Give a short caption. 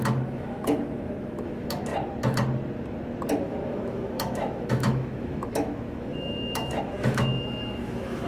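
K&S 4522 wire ball bonder cycling through ball bumps: irregular sharp clicks and ticks from the bond head mechanism.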